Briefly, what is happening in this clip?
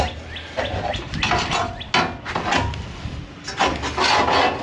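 Heavy steel panels of a Lifedoo Urod Fire flat-pack fire pit being handled and slotted together: a string of irregular metal clanks, knocks and scrapes, with brief ringing from the plates.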